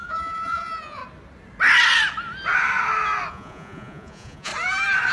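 Two domestic cats squaring off in a fight: long, wavering, drawn-out yowls, then three harsh screeches as one rears up and they swat at each other. The sound cuts off suddenly near the end.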